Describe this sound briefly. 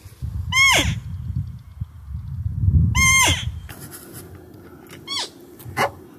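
Roe deer call (Blatter) blown in short, high fiep notes imitating a roe doe, the lure of a buck-calling hunt.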